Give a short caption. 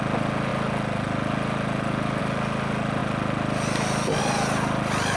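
A steady engine drone runs throughout.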